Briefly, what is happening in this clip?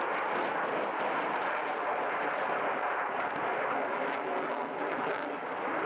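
Fighter jet flying overhead in an air display: a loud, steady roar with crackle running throughout.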